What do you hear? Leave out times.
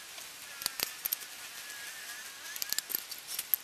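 Small 1/4-inch ratchet and socket clicking against the bolts of a clutch pressure plate, in irregular runs of sharp metallic clicks and taps.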